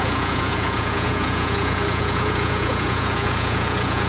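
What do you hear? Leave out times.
Farm tractor's diesel engine running steadily as the tractor drives along a dirt track, heard from the driver's seat.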